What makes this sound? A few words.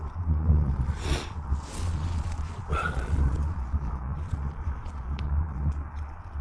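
wind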